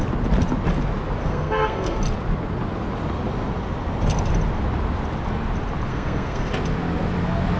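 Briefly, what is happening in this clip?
Cycling through traffic: a steady wind rumble on the microphone and road noise, with scattered rattling clicks.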